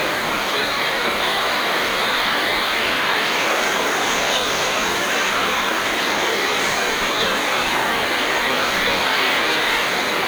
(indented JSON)
{
  "title": "Tuban, 達仁鄉台東縣 - At the edge of the mountain wall",
  "date": "2018-04-06 07:12:00",
  "description": "Stream sound, At the edge of the mountain wall, Bird call, Birdsong across the valley",
  "latitude": "22.44",
  "longitude": "120.86",
  "altitude": "257",
  "timezone": "Asia/Taipei"
}